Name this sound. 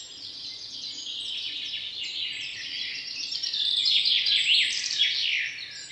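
bird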